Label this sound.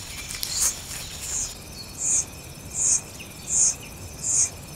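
insect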